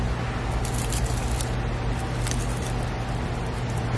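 Fine silica gel crystals shifting and trickling as fingers dig a dried zinnia out of the tub: faint scratchy rustles about a second in and again about two and a half seconds in, over a steady low hum.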